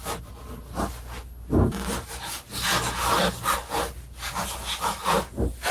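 Blue painter's masking tape being pressed down by hand and pulled off the roll: a run of irregular short ripping and rubbing sounds, the loudest rip near the end as a long strip comes off the roll.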